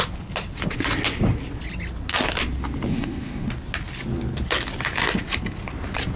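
Energy-drink powder sample sachet being torn open and handled, a string of short crinkles and tearing rustles, the longest about two seconds in.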